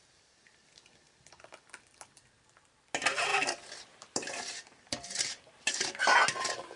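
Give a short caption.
A metal spoon stirring and scraping a thin liquid in a stainless steel bowl, with the spoon clinking against the bowl's sides.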